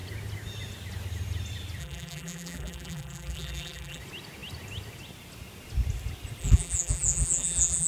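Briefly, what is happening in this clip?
Wild turkey calling.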